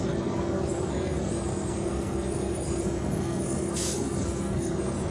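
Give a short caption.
Detroit Diesel Series 50 diesel engine and Allison automatic transmission of a 2002 New Flyer D40LF transit bus, heard from inside the passenger cabin while under way. The engine note holds steady for a long stretch.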